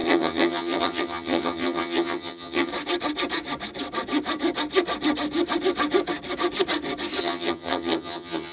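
Victorinox RangerGrip pocket-knife saw blade cutting through a wooden pole in rapid, even back-and-forth strokes, with a brief pause just before the end. The blade is starting to bind slightly in the cut.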